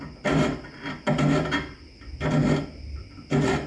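Hand file rasping across the teeth of a shop-made dovetail cutter, in four separate strokes about a second apart, filing relief into the flutes by hand.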